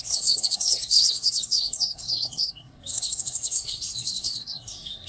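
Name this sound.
sunbird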